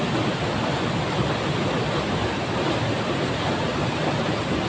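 Rushing water of a small waterfall and the white-water rapids below it, a steady, unbroken noise.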